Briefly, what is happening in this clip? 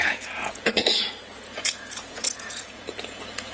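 Close-miked eating sounds: wet, sticky squishes and smacks as fingers tear a piece off a soft dough ball and work it with soup, along with lip smacks and chewing in the mouth. Many short clicks and smacks.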